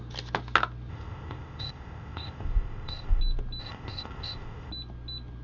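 Keypad of a Zowill fingerprint keypad deadbolt beeping once for each button pressed as a code is entered: about ten short high beeps in quick succession, starting about one and a half seconds in, after a couple of faint clicks.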